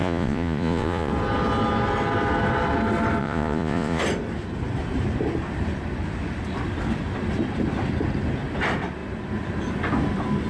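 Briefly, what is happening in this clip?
Freight cars rolling past with a steady rumble and wheel clatter, with a few sharp clanks.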